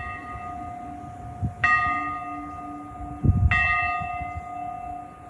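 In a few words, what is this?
church bell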